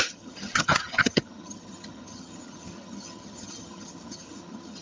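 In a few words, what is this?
clicks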